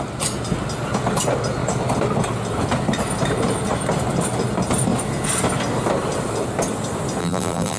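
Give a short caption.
Diesel switcher locomotive's air horn sounding the grade-crossing signal: two long blasts, a short one and a final long one, over the low hum of the engine.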